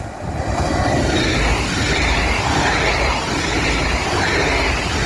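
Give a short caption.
Z2N NG double-deck electric multiple-unit train passing close by.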